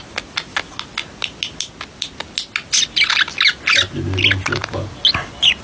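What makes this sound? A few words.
budgerigar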